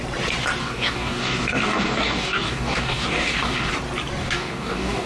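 Close-miked eating mouth sounds: a string of short wet clicks and smacks from chewing and the lips, with a short denser patch about a second in.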